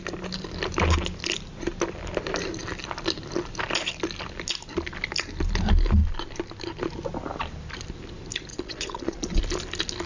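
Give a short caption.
Close-up wet chewing and mouth sounds from eating creamy spaghetti carbonara: a steady stream of short, sticky, moist clicks and smacks.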